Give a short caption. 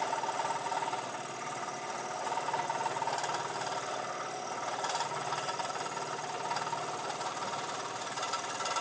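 Scroll saw running with a steady motor hum.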